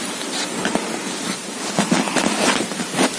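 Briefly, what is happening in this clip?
A cat pawing and clawing a small spiky ball on a fabric bedspread: faint, irregular scratches and ticks.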